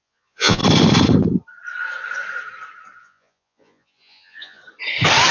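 Breath blown straight into a microphone: two loud gusts of blowing, about a second in and again near the end, with a softer, fainter exhale between them.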